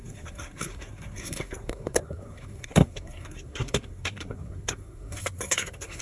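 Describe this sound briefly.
Scattered taps, clicks and knocks of craft things being handled and set down on a wooden tabletop, such as paint tubes, a plastic palette and a clay tray, over a steady low hum.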